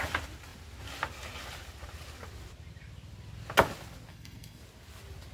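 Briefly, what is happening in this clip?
Outdoor handling sounds of a ladder and banana plants: scattered knocks and leaf rustles over a low steady rumble.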